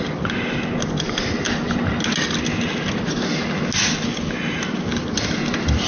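Light plastic clicks and rattling of vertical blind carrier clips and slats being twisted and handled at the headrail, with one sharper click about three and a half seconds in.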